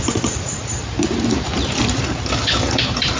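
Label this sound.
ticking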